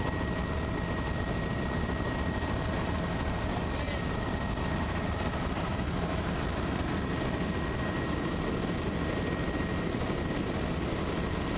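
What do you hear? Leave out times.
Helicopter in cruising flight heard from inside the cabin: a loud, steady rumble of rotor and engine with a few steady high-pitched whine tones over it.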